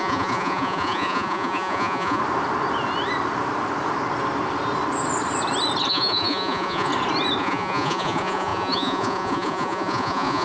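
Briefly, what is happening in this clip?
Wild garden birds calling and chirping faintly over a steady background hum.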